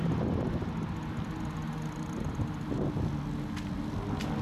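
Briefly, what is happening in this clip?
Riding noise on a bicycle-mounted action camera: wind on the microphone and tyre noise, with a steady low hum and a few faint clicks and rattles.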